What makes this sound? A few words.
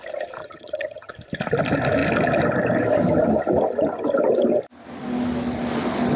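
scuba bubbles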